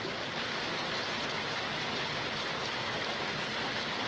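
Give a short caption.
Heavy hail mixed with rain pelting the ground and the garage roof overhead: a loud, dense, unbroken patter of countless hailstone impacts.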